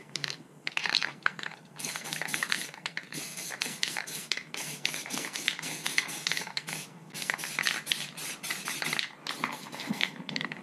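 Aerosol spray paint can hissing in many short bursts, spraying a camouflage pattern through a mesh net.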